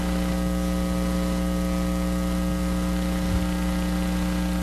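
Steady electrical mains hum: several steady tones stacked together.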